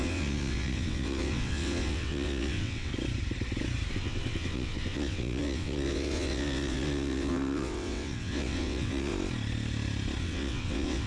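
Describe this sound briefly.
KTM 250 SXF four-stroke single-cylinder dirt bike engine running hard while being ridden, its pitch repeatedly climbing and dropping as the throttle opens and closes. Frequent knocks and rattles from the bike run through it.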